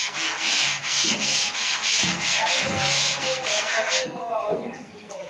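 Chalk scratching on a chalkboard as a formula is written: a quick run of short strokes, about three a second, stopping about four seconds in.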